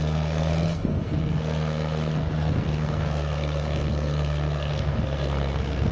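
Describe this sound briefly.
Fiat 850 4×4 tractor's diesel engine running steadily as the tractor drives across soft soil, its note shifting in pitch a few times.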